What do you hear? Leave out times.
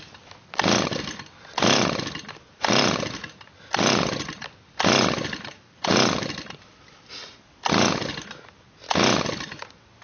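A Stihl 028 AV Wood Boss two-stroke chainsaw being pull-started on full choke: about twenty rapid pulls of the recoil starter, each a rasp of rope and engine cranking over that falls in pitch as the pull runs out, in two runs with a short pause after the eighth. The engine turns over but does not catch, a saw that has been hard to start because of fuel-system trouble.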